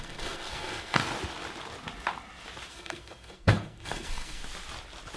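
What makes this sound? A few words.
packaging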